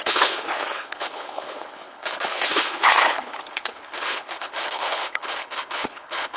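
Two shotgun shots about two and a half seconds apart, each a loud crack trailing off into a short echo. Two short sharp clicks follow about a second after the second shot.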